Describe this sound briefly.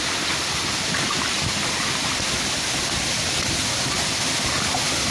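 Steady hiss of rain falling, with a few faint ticks.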